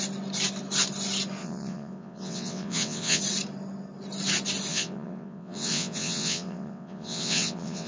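A kitchen knife slicing a red onion into rings on a plastic cutting board: short repeated cuts, about two to three a second, over a low steady hum.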